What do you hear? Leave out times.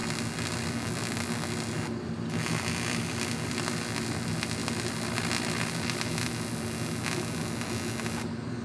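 AC TIG welding arc on aluminum.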